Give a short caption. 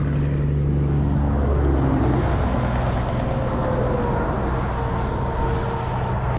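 Wind rushing over the bike-mounted camera's microphone and tyre noise while cycling along a highway, the sound shifting abruptly a few times.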